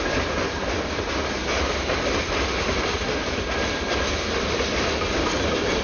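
Freight cars, covered hoppers and a boxcar, rolling past at speed: a steady rumble with wheels clacking over the rail joints.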